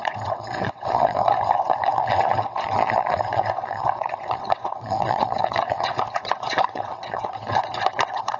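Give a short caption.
Mountain bike descending a rough dirt downhill trail: a continuous dense clatter and rattle of the bike and its parts over the bumpy ground, with tyre and wind noise.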